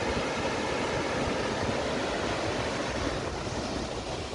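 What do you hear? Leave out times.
Water spilling over the gates of a river weir on the Meuse.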